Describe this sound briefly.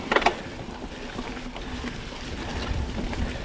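Mountain bike climbing a trail covered in fallen leaves: tyres rolling over leaves and dirt in a steady rustle, with sharp knocks and rattles from the bike several times.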